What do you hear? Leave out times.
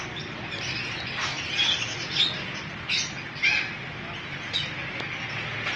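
Cockatiels chirping in short, scattered calls.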